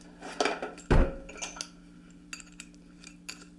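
Handling noises as a cordless drill and drill bit are picked up: a short clatter, one heavy thud a little under a second in, then a few light metallic clicks and clinks.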